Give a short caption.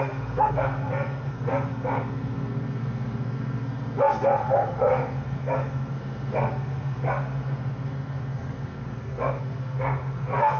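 A dog barking in quick runs of short barks, three bouts with short pauses between, over a steady low hum.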